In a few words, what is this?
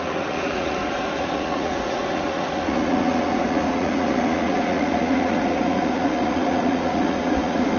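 hum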